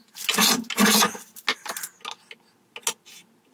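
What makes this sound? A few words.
file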